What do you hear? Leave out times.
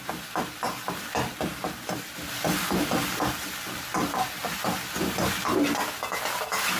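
Shrimp fried rice sizzling in a black wok.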